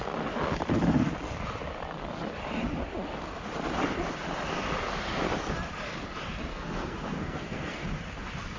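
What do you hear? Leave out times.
Wind buffeting the microphone over a rushing hiss of sliding on snow.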